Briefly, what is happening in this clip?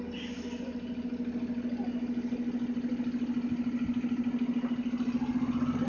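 2007 Orion VII hybrid bus with a Cummins ISB diesel and BAE Systems HybriDrive pulling away from a stop: the diesel runs with a steady pulsing hum.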